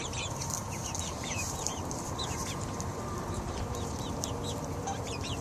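Young Cornish cross broiler chicks peeping: a steady scatter of many short, high chirps.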